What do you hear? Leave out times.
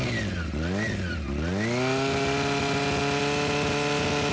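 Honda CBR400 inline-four engine through a LeoVince aftermarket muffler.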